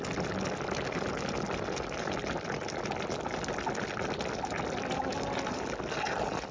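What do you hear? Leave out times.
A pot of goat offal and cabbage stew bubbling steadily at a boil, with many small crackling pops.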